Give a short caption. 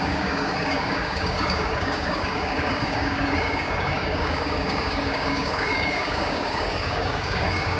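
Sugar-cane mill machinery running: a steady, dense clatter and hum from the cane carrier, crushing rollers and their gear drives.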